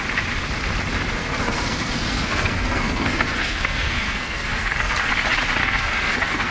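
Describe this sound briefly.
Fuji Blackhill Evo e-mountain bike riding down a steep, rough trail. Its tyres make a steady rumbling rush over dirt and stones, with many small rattles and clicks from the bike.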